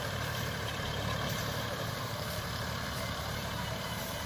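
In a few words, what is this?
tractor engine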